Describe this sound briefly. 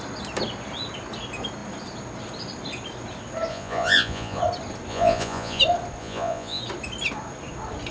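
Caged canaries chirping and singing in short scattered phrases over a steady rushing background.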